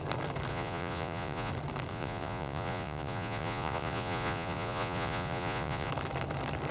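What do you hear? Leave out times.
Steady rain falling and pattering on an umbrella, with the distant sound of a steam locomotive, the LMS Royal Scot class 4-6-0 No. 46100, approaching under steam.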